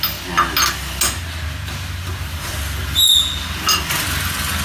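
Wheel lug nuts being tightened with a lug wrench: a few sharp metallic clicks over a steady low hum, with a brief high chirp a little past three seconds in.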